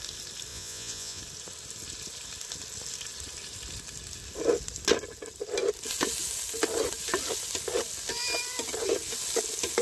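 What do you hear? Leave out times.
Food sizzling in a pan.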